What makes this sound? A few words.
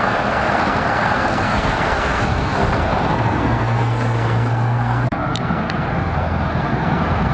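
truck exhaust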